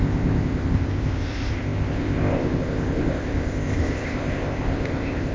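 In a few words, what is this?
car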